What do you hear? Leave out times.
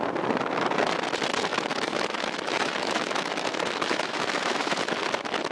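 Bass boat running across the lake at speed: wind buffeting the microphone over the noise of the motor and the hull on the water, as one loud steady rush.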